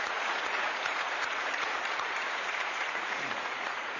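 Audience applauding steadily, starting to die away near the end.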